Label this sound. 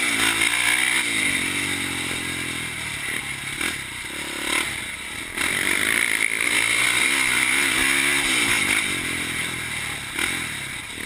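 ATV engine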